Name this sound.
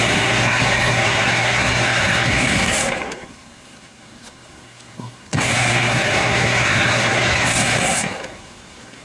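lathe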